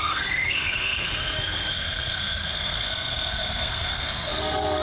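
Brushed electric motor and gear drive of a Redcat Volcano EPX RC monster truck whining up in pitch as it accelerates at full throttle on a speed run, then holding a steady high whine at speed.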